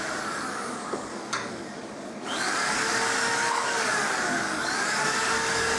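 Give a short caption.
Jewellery laser welding machine running.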